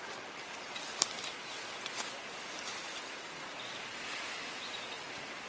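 A sharp click about half a second in, then a couple of lighter clicks, as an arrow's nock is snapped onto a barebow recurve's bowstring, over a faint, steady outdoor hiss.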